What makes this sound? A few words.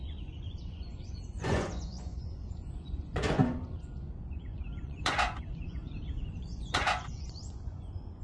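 knocks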